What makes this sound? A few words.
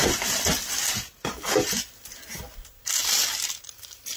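plastic wrapping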